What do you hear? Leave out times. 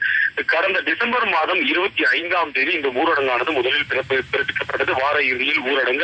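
Speech only: one voice talking continuously, with only brief breaks between words.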